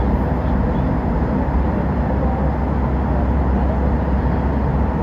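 Steady cabin noise of a passenger jet airliner in flight: a constant low rumble and rush of engines and airflow, unchanging throughout.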